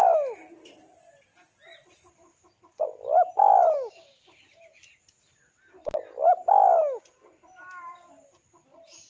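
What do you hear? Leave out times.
Male spotted dove cooing.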